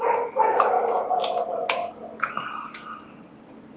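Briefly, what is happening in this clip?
A dog barking.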